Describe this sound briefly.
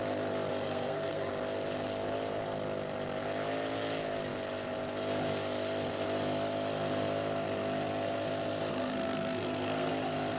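Front-engine nitro slingshot dragster's engine running on at a steady high rev while the crashed car sits in a cloud of smoke pouring from its rear wheels.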